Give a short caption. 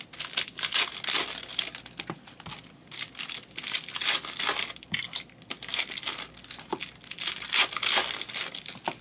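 Trading card packs (2023 Panini Contenders football hobby packs) being torn open, their wrappers crinkling, and cards slid and shuffled through the hands. It is a steady run of short scratchy rustles.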